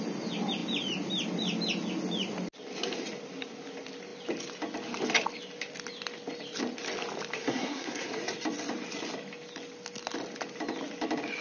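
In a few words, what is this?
chicks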